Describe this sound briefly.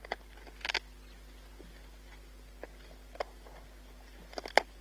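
Spotted hyaena crunching and gnawing buffalo bones close up: irregular sharp cracks and crunches, some in quick runs.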